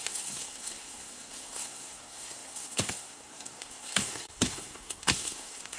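Machete chopping at a thin sapling trunk, several sharp blows in the second half, over the rustle of leaves and branches being pushed through.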